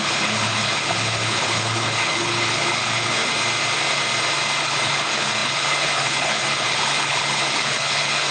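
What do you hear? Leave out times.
Sieg X3 CNC milling machine cutting a wooden block with an end mill: the spindle runs with a steady whine over the continuous noise of the cutter chewing through the wood.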